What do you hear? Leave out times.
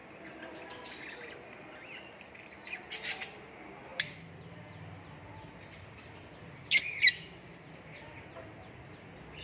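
Caged cockatiels and budgerigars calling: scattered squawks and short chirps.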